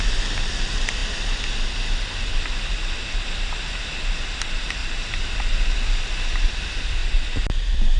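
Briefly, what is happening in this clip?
A small forest stream rushing over bedrock cascades and chutes: a steady splashing and rushing of water, with a low rumble on the microphone underneath.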